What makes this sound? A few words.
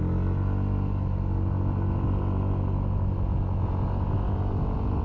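scooter engine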